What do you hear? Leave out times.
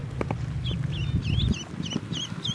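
A clutch of newly hatched ducklings peeping.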